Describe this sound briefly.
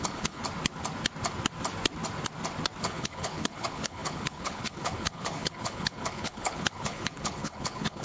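Richpeace automatic sewing machine running a zigzag stitch: a steady, rapid, even ticking of the needle mechanism under a constant motor hum.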